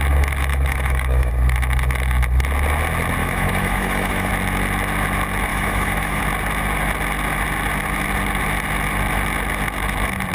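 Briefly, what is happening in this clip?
Quad (ATV) engine running while riding over rough tracks, its pitch stepping up and down several times as the throttle and speed change.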